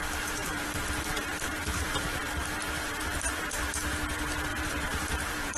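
Typing on a computer keyboard: irregular key clicks as a hexadecimal value is entered one key press after another, over a faint steady hum.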